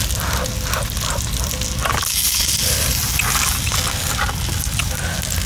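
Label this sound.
cooking fire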